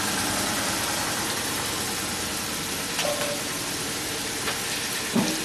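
Onion-paste masala frying in mustard oil in a kadai, a steady sizzle with ground spices and salt just added on top.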